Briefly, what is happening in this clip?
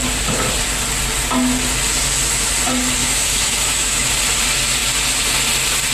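Chicken breast pieces sizzling in a hot ribbed grill pan, a steady hiss, as metal tongs turn them, with a few short clicks of the tongs against the pan.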